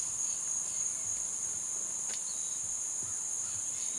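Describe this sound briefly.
Steady, high-pitched chorus of insects.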